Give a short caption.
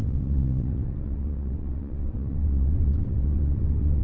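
Road and engine rumble heard from inside a car cruising in highway traffic, swelling several times.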